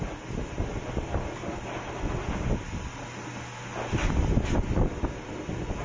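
Pet grooming dryer blowing air through its hose: a steady rushing noise with a low hum, turning into a louder low buffeting rush from about three and a half seconds in.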